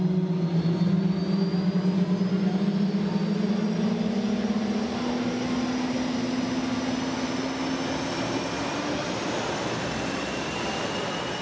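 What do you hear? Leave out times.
Boeing F/A-18 Hornet jet engines running on the ramp: a steady roar with high whines that rise and fall in pitch as the engines spool.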